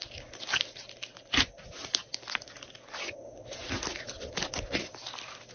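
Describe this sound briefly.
Hands squishing, poking and stretching glossy slime: a fast, irregular run of wet pops, clicks and crackles, busier in a few stretches.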